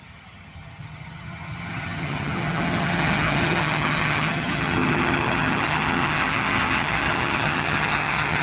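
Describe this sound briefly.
Boeing 737-800's twin CFM56-7B turbofan jet engines on the landing roll.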